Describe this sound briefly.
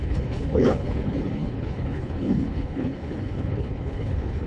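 Steady low rumble of an Airbus A320-family jet airliner landing.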